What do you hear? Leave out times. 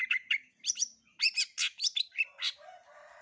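Long-tailed shrike (cendet) singing hard: rapid runs of short, sharp chattering notes in bursts, broken by brief pauses.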